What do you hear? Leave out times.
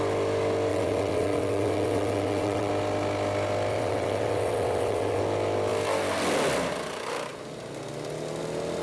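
Morbark M15R drum wood chipper chipping a large log. The engine's pitch sags under load and recovers again and again as the feed wheels pull the log into the drum, with repeated loud bursts of crunching, splintering wood.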